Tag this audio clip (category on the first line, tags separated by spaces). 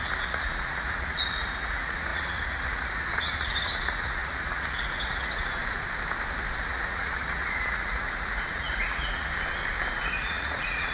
Soundscapes > Nature
phenological-recording natural-soundscape data-to-sound sound-installation artistic-intervention Dendrophone soundscape alice-holt-forest nature weather-data raspberry-pi field-recording modified-soundscape